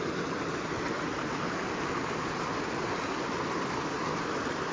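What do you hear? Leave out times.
Shallow mountain creek running over rocks: a steady rush of flowing water, with the listener standing in it.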